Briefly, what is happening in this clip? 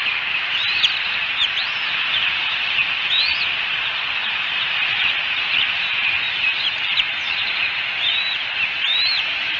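Bald eaglet chicks peeping while being fed.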